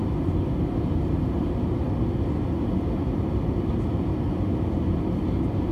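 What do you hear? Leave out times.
Airbus A320 cabin noise from a seat over the wing during the approach: the engines and rushing airflow make a steady, even low rumble that does not change.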